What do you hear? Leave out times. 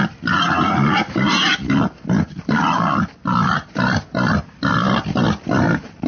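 Wild boar grunting.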